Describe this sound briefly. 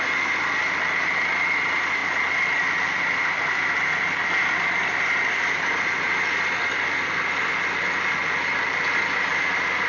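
Truck-mounted borewell drilling rig drilling. Its engine and air compressor run loud and steady, with the rush of compressed air blowing dust and rock cuttings out of the bore.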